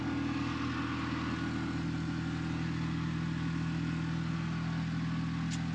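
Tuk tuk's small engine running steadily under load on a long uphill climb, heard from inside the open cabin with a constant drone and road noise.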